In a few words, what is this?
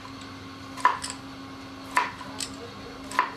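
mixer grinder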